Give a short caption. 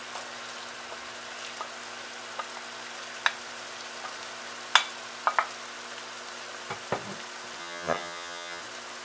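Ground beef sizzling in a pot, with a wooden spoon knocking and scraping against the pan as it is stirred.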